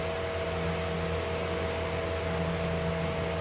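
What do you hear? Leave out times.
A steady mechanical hum with several fixed tones over an even hiss, like a running appliance or fan.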